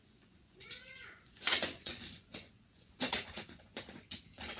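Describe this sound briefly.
Die-cast Hot Wheels toy cars clattering as they are picked through and handled in a pile.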